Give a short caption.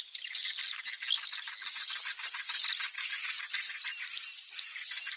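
Swiftlet lure recording: a mix of many swiftlets chirping and twittering over a fast, dry clicking texture.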